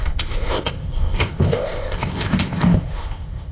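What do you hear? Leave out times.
A cat pawing and batting at a toy mouse on a hardwood floor: irregular scuffs, scrapes and knocks.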